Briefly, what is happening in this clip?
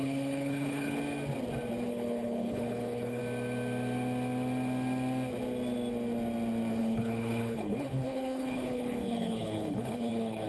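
Honda CRX race car's four-cylinder engine at full throttle, heard from inside the cockpit, its pitch climbing through each gear and stepping down at several upshifts.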